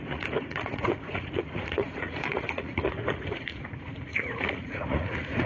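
Close-miked eating sounds: chewing, along with the crisp crackle of a raw lettuce leaf being torn apart by hand, heard as many irregular sharp snaps and clicks.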